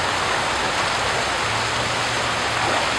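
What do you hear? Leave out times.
Small waves lapping and washing over a shallow sand flat: a steady, even hiss of water.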